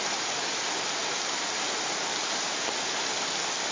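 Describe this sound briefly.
Rain falling on a canal and path: a light hiss with many sharp drop clicks.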